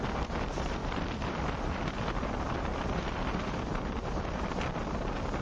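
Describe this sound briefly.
Strong wind buffeting the microphone over the steady running noise of an express train travelling at speed, heard from an open coach doorway.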